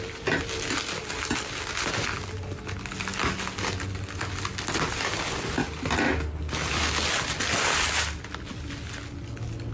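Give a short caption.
Plastic bubble wrap crinkling and rustling as it is pulled off and handled, in irregular bursts with small crackles, broken by a few sharp knocks.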